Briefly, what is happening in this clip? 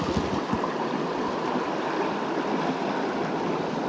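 Stream water flowing steadily.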